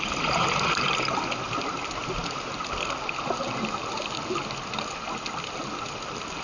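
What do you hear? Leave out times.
Scuba regulator breathing heard underwater: three short hissing inhalations through the regulator, between swells of exhaled bubbles gurgling past. A low, steady water noise fills the gaps.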